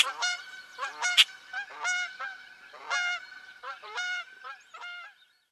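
A series of short honking calls, about a dozen, growing fainter and dying away before the end.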